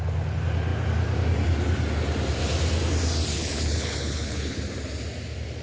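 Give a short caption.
A locomotive-hauled freight train of tank wagons passes at speed.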